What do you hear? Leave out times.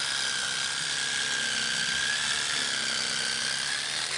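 Small handheld electric saw running with a steady high whine as its blade cuts along a whole hog's rib bones.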